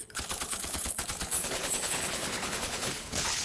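Submachine gun firing on full automatic in an action-drama soundtrack: a long, rapid, evenly spaced stream of shots that starts about half a second in and runs until near the end.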